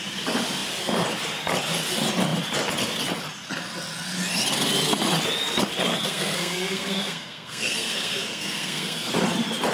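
Radio-controlled monster trucks racing on a concrete floor, their electric motors whining and rising and falling in pitch as the throttle is worked, over a hiss of tyre noise.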